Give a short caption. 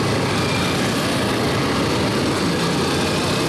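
Several small motorcycle engines running steadily at low speed, an even engine noise with no revving.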